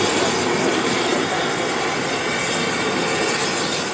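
Ivatt Class 2MT steam locomotive running light and drawing away, a steady hiss of steam from its open cylinder drain cocks over the clank of its running gear, slowly fading.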